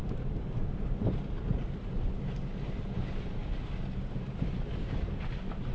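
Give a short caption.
A 2011 Jeep Patriot driving over a rutted dirt track, heard from inside the cabin: a steady low rumble of engine and tyres, with a few brief knocks as it goes over bumps.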